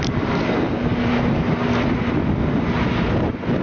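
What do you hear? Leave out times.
Dust-storm wind blowing hard against the microphone: a loud, gusting rush of noise.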